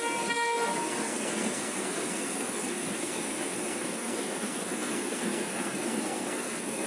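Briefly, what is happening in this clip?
Passenger train coaches rolling past a station platform as an electric-hauled express departs, a steady rolling clatter of wheels on rail.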